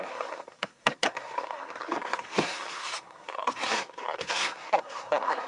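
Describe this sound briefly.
Scraping and knocking as gear is handled and shifted inside a wooden box on a sled.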